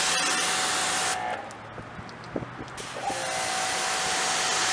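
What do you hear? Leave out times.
Electric pressure washer spraying water onto a car body.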